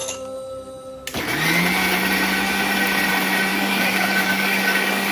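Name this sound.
mixer grinder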